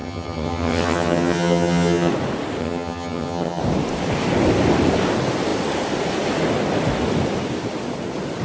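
Ocean surf: a steady wash of breaking waves that fades in at the start and swells louder a couple of times.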